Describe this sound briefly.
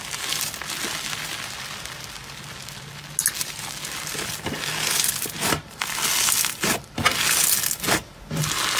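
Fluffy, cloud-textured slime being stretched and torn apart by hands: crackly tearing and crinkling.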